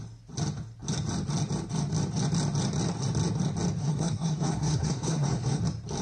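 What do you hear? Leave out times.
Bow-driven Senkspiel counterboring tool spun back and forth by a watchmaker's bow string, its cutter rasping into a brass plate.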